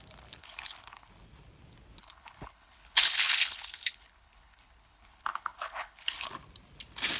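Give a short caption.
Slime and water beads being handled: a mesh stress ball full of gel water beads is squeezed and cut open in clear slime, and the beads spill into the slime. The sound comes in irregular bursts.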